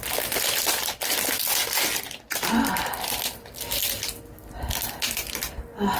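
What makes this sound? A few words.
snack wrapper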